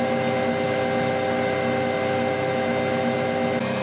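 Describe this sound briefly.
Cowells vertical milling machine's electric motor and belt-driven spindle running.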